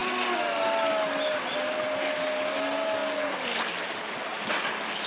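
Car horns sounding continuously on their own, set off by tsunami floodwater shorting them. Two or more held notes waver slightly in pitch and die away about three and a half seconds in, over a steady rush of flowing water.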